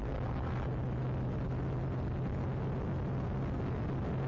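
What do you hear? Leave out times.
TVS Apache RTR 160 2V motorcycle's single-cylinder engine running at full throttle as the bike accelerates toward top speed, mixed with heavy wind noise on the camera microphone.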